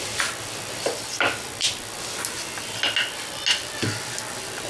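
Wooden rolling pin rolling out a luchi of wheat dough on a granite worktop: faint, irregular light clicks and taps, about eight, as the pin knocks on the stone.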